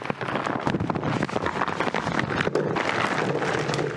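Potatoes tumbling out of a cloth tote bag into a stainless-steel mixing bowl and onto a wooden counter: a dense run of irregular knocks and thuds with the bag rustling.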